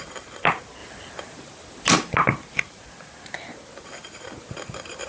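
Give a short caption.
Plastic squeeze bottle being handled and squeezed over a bowl, giving scattered sharp clicks and crinkles with quiet gaps between.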